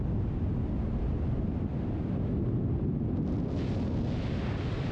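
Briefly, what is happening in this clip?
Loud, steady rush of wind over a wingsuit flyer's camera microphone in freefall and flight, the hiss swelling and easing a few times.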